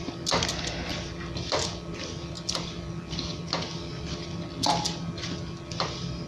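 Hand mixing flour and water into samosa dough in a steel bowl, with a sharp click about once a second as the bangled wrist and hand knock against the bowl.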